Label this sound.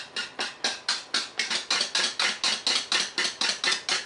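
whisk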